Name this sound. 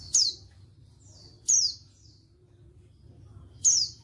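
white-eye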